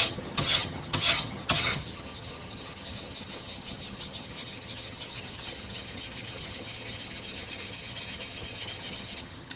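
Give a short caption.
Sharpening stone on a guided-rod knife sharpener scraped back and forth along the steel edge of a folding-knife blade.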